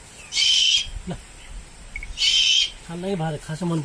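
An owl hissing twice, each a harsh, breathy burst of about half a second, as a hand reaches toward it. This is a defensive warning hiss. A man's voice starts near the end.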